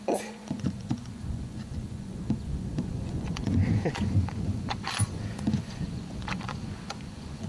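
Scattered light clicks and knocks of handling noise, the sharpest a little past the middle, over a faint steady low hum.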